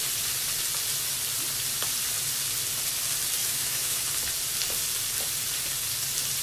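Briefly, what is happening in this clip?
Meat and vegetables sizzling steadily on an electric tabletop grill plate, with a few light clicks of utensils turning the food.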